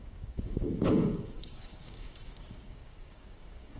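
Handling noise: a single soft thump about a second in, then faint rustling and a few light clicks.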